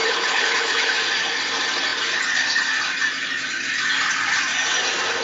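Long painted rainstick tilted so its filling pours down inside, a steady rain-like rushing that eases briefly about three seconds in before filling out again, heard over a video call.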